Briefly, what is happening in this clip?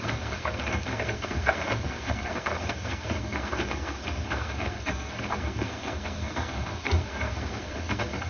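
Siemens IQ300 WM14N190 front-loading washing machine in its wash cycle: the drum turning wet laundry through the water, with splashing and sloshing over a steady low rumble from the drum drive.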